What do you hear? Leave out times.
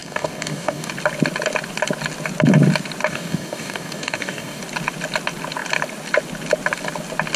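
Underwater sound picked up by a submerged camera: a steady crackle of many small sharp clicks over a water hiss.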